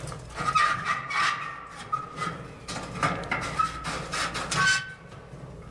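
Steel axle rod scraping and clinking against a steel barbecue-stand frame as it is worked through the mounting bracket, with short metallic rings among irregular knocks and a longer scrape near the end.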